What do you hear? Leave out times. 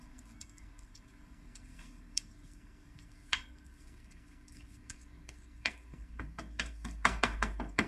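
A spatula tapping and scraping against a steel plate while pressing and smoothing sticky coconut burfi mixture into shape, in quick clusters of clicks.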